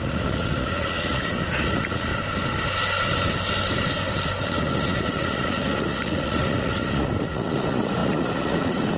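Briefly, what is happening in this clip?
Challenger MT865C tracked tractor's six-cylinder diesel engine running steadily under load while pulling a reversible plough through the soil.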